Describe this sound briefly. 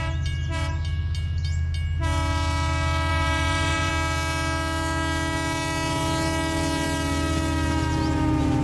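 Train horn: two short blasts.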